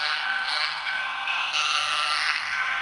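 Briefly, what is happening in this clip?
Sound decoder in an HO scale diesel switcher locomotive, playing through its small onboard speaker. A steady diesel engine running sound carries through.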